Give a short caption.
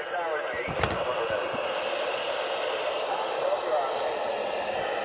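Indistinct speech, thin and narrow-sounding like a voice coming over a phone or small speaker, running on with short pauses.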